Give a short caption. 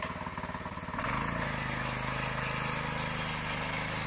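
A walk-behind power tiller's small engine running steadily.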